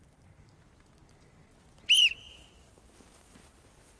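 A single short, high-pitched blast on a sports whistle about halfway through, from a coach leading a group exercise session.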